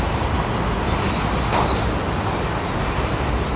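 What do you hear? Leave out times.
Freight cars rolling steadily over a steel railway trestle: a constant low rumble of wheels on rail, with a couple of brief sharp clanks.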